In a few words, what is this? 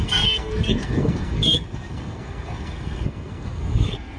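truck engine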